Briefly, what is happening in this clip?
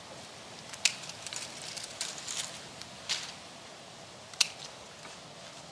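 Hand pruning shears snipping thin twigs.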